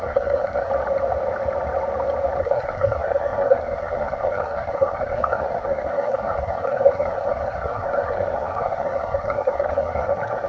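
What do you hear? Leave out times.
Stream water flowing, heard underwater: a steady, muffled rush with a low rumble beneath and a few faint ticks.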